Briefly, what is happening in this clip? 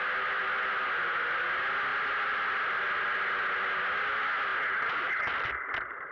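Small FPV quadcopter's ZTW Black Widow brushless motors and propellers running, heard from the camera on board, several motor pitches wavering as the throttle changes.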